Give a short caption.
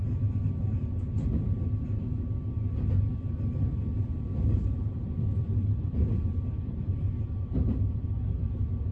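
Running noise heard from inside a Gomen-Nahari Line diesel railcar under way: a steady low rumble with a faint constant whine, and now and then a light knock from the wheels on the track.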